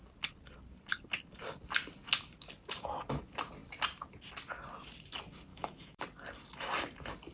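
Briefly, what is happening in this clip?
Close-up chewing and lip-smacking of a person eating fish curry and rice by hand: a steady run of short, wet mouth clicks and smacks.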